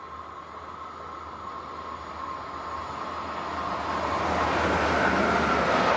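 Electric locomotive hauling a long train of loaded car-carrier wagons, approaching and passing close by. It grows steadily louder, with a steady high tone over the rising rush of the train, which is loudest near the end.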